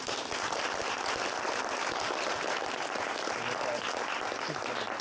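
Audience applauding: many hands clapping at once, dying away at the very end.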